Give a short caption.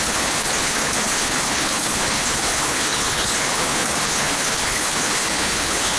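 Steady monsoon rain falling, an even continuous hiss, with a few faint high chirps.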